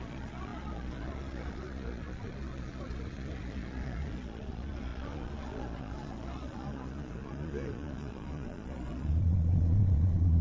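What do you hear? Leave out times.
Crowd of passengers talking over one another while pushing to board a city bus.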